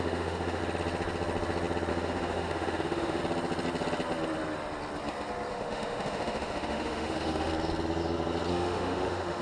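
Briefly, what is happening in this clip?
A motor engine running steadily.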